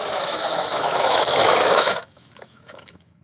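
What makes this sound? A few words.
toy vehicle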